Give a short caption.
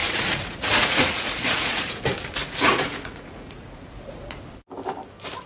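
Thin plastic bags crinkling and rustling as green ume plums are scooped into them by hand, with short knocks of the firm fruit against each other, in irregular bursts.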